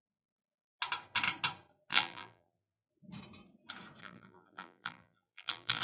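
Clicks and clatter of hard parts being handled as a mechanical vending machine is fastened down onto its mounting box. They come in several short clusters after about a second of silence, softer in the middle and loudest near the end.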